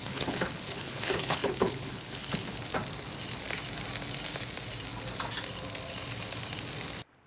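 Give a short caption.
Meat sizzling on a grill over hot charcoal, a steady hiss with frequent sharp pops and crackles.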